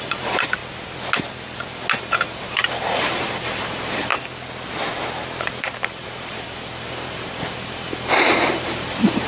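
Small metal cup-and-lever nutcracker clicking against the very hard shell of a large 'President' walnut, several sharp irregular clicks as it is squeezed and repositioned without the shell cracking. A sniff of breath about eight seconds in.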